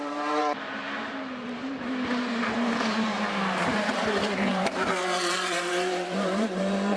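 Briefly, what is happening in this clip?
Sport-prototype race car engines at high revs, rising and falling in pitch with quick gear shifts and hard braking as the cars climb a twisting hillclimb road.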